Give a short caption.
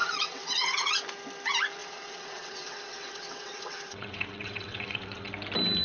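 Water running into the drum of a Whirlpool top-load washing machine as it fills, over a steady hum from the machine.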